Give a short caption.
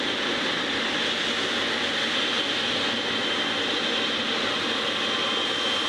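Jet engines of a Boeing 777 running at taxi power: a steady rush with a thin, steady high whine over it.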